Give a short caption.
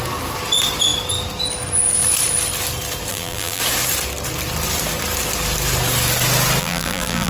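Clear plastic fish-shipping bag being handled, rustling and crinkling as its knotted neck is worked open and the bag is lowered into a tub of water. Under it runs a low background rumble and a steady faint hum.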